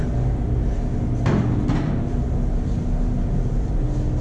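A steady low hum and rumble, with one sharp knock about one and a half seconds in.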